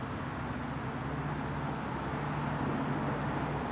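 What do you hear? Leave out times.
Audi R8's engine running at low speed in traffic.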